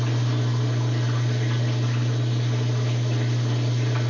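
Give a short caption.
Drain pump of an LG Prime front-loading washing machine running with a steady low hum while water gurgles out of the drum, the washer draining after the wash.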